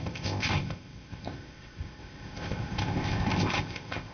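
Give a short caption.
Scattered metal clicks and knocks from hands working the front panel of an old bench power supply loose.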